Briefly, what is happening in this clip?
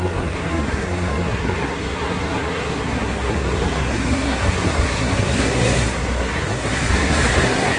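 Road traffic on a city street: cars passing with a low rumble of engines and tyres.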